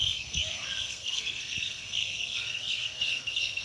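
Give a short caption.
A large brood of ducklings peeping together: a fast, continuous, high-pitched cheeping chorus with no break.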